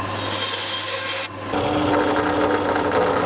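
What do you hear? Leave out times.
Band saw running.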